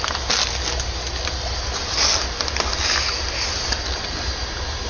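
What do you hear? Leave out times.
A cardboard shipping box being opened and the styrofoam liner and plastic fish bags inside handled: continuous rustling and crinkling with many small clicks, over a steady low hum.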